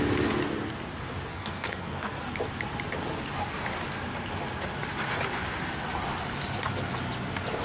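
Steady outdoor background noise with scattered light clicks and ticks; a low humming tone fades out about half a second in.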